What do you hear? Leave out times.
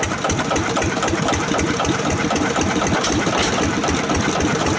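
Yanmar LEL-type vertical diesel stationary engine running steadily with a rapid, even firing beat.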